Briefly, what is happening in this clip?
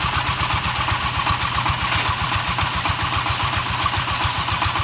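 Single-cylinder diesel engine of a công nông farm vehicle running with a rapid, even beat of firing strokes.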